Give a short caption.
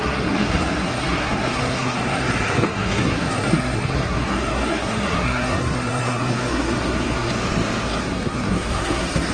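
Jet engines of an Airbus A320neo at takeoff power as it rolls and climbs out, a dense steady roar.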